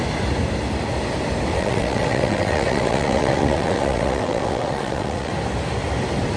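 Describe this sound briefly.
Loaded BOXN open freight wagons of a goods train rolling past at speed.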